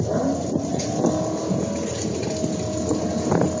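Drag-car V8 engines, one of them a Fox-body Mustang's, idling at the starting line while staging, with a couple of brief throttle revs.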